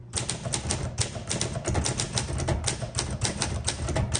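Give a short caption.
1957 Olympia SM3 manual typewriter being typed on in quick bursts, keys and typebars clacking, with a few short pauses.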